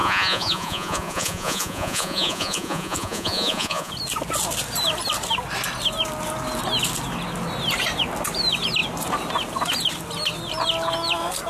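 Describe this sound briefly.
Domestic chickens clucking on and off.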